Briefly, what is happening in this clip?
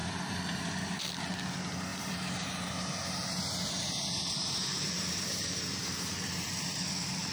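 Kubota DC-70 combine harvester running steadily: the diesel engine's even drone together with the noise of its harvesting machinery.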